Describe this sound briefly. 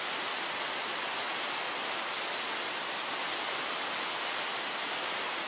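Waterfall and rocky stream water rushing: a steady, even roar of falling water with a bright hiss.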